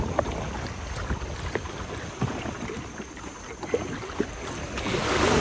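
Shallow seawater lapping at a kayak hull with scattered small splashes and knocks, then, about five seconds in, a small wave breaks and washes around the kayak.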